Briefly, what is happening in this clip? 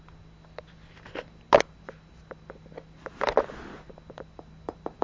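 Scattered clicks, taps and a brief rustle from hands handling small containers.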